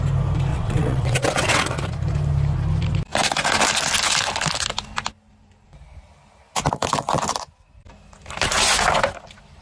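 A car tyre crushing objects one after another: a large eggshell cracking over a low steady hum, then hard plastic crunching and cracking in several separate loud bursts with short silent gaps between them.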